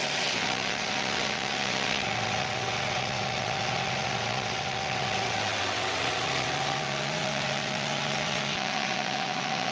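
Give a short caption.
Isuzu Panther 2.3-litre four-cylinder diesel engine driving a generator, running steadily at governed speed, with slight shifts in its tone a few times. The generator is putting out about 223 V at 52.6 Hz.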